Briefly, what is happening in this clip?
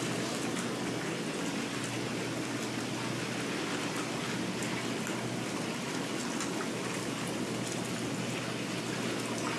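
Whirlpool bathtub jets running: a steady rush of churning, bubbling water over a low steady hum.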